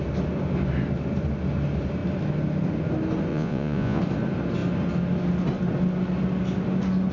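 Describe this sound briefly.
Running noise of a ČD class 451/452 'panťák' electric multiple unit under way, heard from inside by the door: a steady low rumble of wheels and bogies.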